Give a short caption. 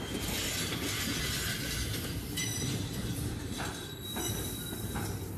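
Double-stack container cars of a freight train rolling past close by: a steady rumble of wheels on rail.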